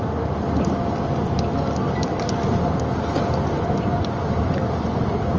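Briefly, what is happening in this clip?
Steady low rumble of the cruise ship Mein Schiff 4 under way, its machinery and ventilation giving a faint constant hum, with a few small clicks scattered through it.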